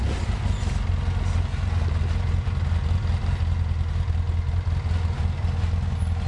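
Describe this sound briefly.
Polaris RZR side-by-side engine running steadily at low revs while crawling over rock.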